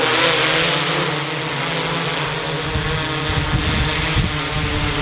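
DJI Inspire 2 quadcopter drone, its four rotors giving a steady multi-toned hum as it hovers and descends low to land. Low rumbling gusts of wind or rotor downwash hit the microphone in the second half.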